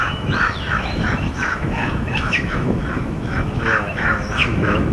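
Animal calls: a rapid, regular series of short high calls, about four a second, with a few whistled rising and falling notes over them.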